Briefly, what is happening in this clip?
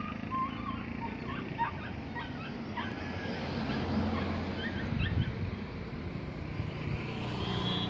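Outdoor street ambience.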